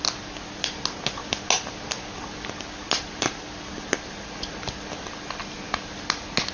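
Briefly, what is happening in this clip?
Small hard plastic pieces clicking and tapping irregularly as they are handled, a few clicks sharper than the rest, over a faint steady hum.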